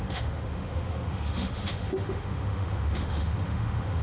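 A knife cutting through a stack of soft white bread slices on a wooden cutting board: a few short, faint scraping strokes and a light knock, over a steady low hum.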